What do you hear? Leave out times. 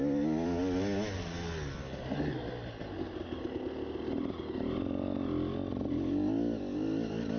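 KTM 300 EXC two-stroke enduro motorcycle engine revving hard, its pitch climbing and dropping again and again as the rider opens and closes the throttle through the corners.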